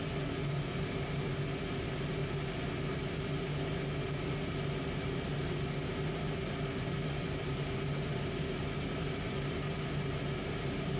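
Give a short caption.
Tower air fryer oven running, its convection fan giving a steady, unchanging hum.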